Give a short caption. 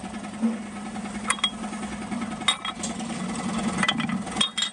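Workshop machinery: an electric motor hums steadily.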